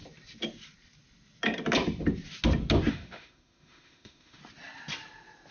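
Heavy thunks and knocks of metal parts being forced together as a leaf spring eye is worked into its rear shackle, in two clusters about a second apart midway through, with quieter scraping around them.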